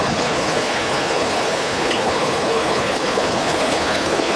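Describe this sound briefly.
Steady outdoor street noise, dense and unbroken.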